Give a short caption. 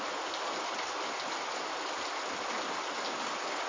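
Steady rain falling, an even hiss of dense drops that holds without change.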